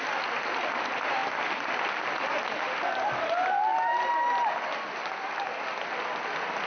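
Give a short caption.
An audience applauding in a hall, starting just after a short pause and going on at a steady level.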